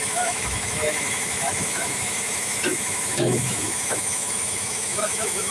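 Compressed-air gravity-feed paint spray gun hissing steadily as it sprays paint onto a steel body panel. About three and a half seconds in there is a brief louder sound.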